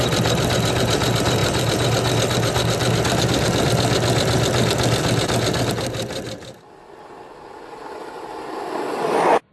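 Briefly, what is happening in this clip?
Sewing machine running fast and steadily, its needle stitching in a rapid even rattle over a low hum.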